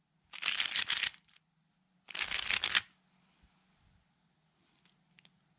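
MoYu RS3M 2020 magnetic 3x3 speedcube being turned fast: two quick bursts of rapid layer-turn clicking, each under a second and about a second apart, each one a run of the Jb-perm PLL algorithm. A few faint clicks follow near the end.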